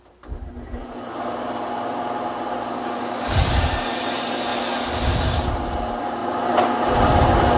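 Bandsaw switched on less than half a second in; its motor runs up to a steady hum while crosscuts are made to lop the waste off a tenon's cheeks.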